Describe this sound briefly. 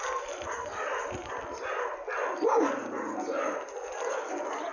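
Dogs barking throughout.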